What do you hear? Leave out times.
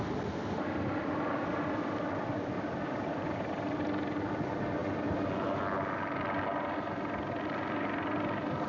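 Helicopter flying overhead.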